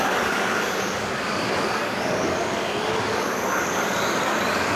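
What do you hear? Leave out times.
Several RC model cars' electric motors whining, the pitch of each rising and falling as the cars accelerate, brake and corner on the track, echoing in a sports hall.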